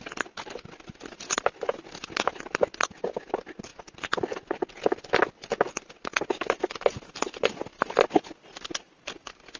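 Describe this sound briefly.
Small plastic LEGO bricks clicking, tapping and rattling as loose pieces are picked from a pile and pressed together by hand, in many irregular sharp clicks.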